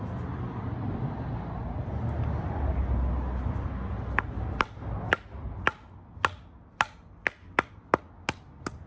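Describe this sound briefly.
A wooden baton strikes the spine of a Reiff F4 bushcraft knife, driving the blade through a small round of wood to split it. It gives a long run of sharp, separate knocks at an uneven pace.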